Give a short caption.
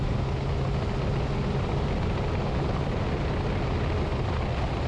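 Outboard motor of a small aluminium fishing boat running steadily at speed, a constant drone mixed with the rush of wind and water.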